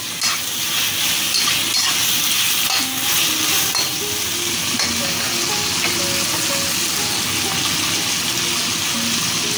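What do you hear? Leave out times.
Chopped tomato, chilies, shallots, garlic and ginger sizzling as they are stir-fried in a wok, with a spatula clicking and scraping against the pan.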